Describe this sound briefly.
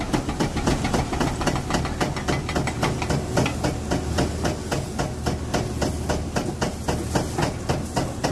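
Liebherr demolition excavators' diesel engines and hydraulics running hard while their attachments break up concrete, with rubble crunching and falling.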